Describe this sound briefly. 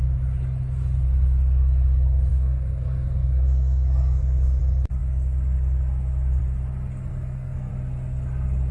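Motorboat engine running steadily underway.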